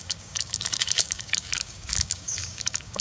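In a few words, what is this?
plastic wrapper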